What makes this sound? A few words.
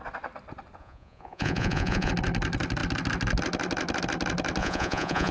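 bicycle freehub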